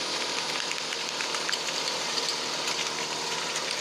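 Portable fire pump's engine running steadily, with scattered sharp clicks and knocks from about a second in.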